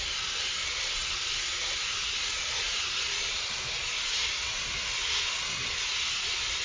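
Compressed-air paint spray gun hissing steadily as it sprays paint onto a truck cabin panel. The hiss cuts off abruptly near the end.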